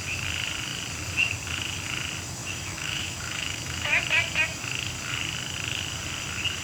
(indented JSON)
{
  "title": "茅埔坑溪生態公園, Nantou County - Frogs chirping",
  "date": "2015-08-10 23:26:00",
  "description": "Frogs chirping, Insects sounds, Wetland\nZoom H2n MS+ XY",
  "latitude": "23.94",
  "longitude": "120.94",
  "altitude": "470",
  "timezone": "Asia/Taipei"
}